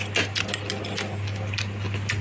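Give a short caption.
Close-up chewing of a rice-paper roll with fresh greens: wet mouth clicks and smacks scattered through, over a steady low hum.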